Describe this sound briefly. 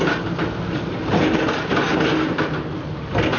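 Forklift running with a steady engine hum.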